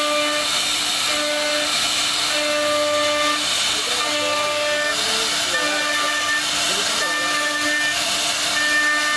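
CNC router spindle whining at a steady pitch as its bit cuts a relief into a wooden panel, over a constant hiss of cutting. The upper tones of the whine break off and shift every second or so as the cutter moves along its path.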